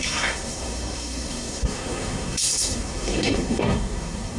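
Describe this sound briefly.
Cookware being handled in a kitchen.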